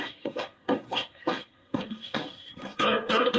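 A perforated metal ladle scraping and turning gram flour in a pan, in short strokes about two to three a second. About two and a half seconds in there is a louder pitched scrape lasting most of a second.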